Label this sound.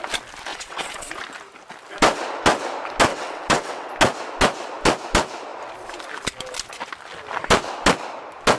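pistol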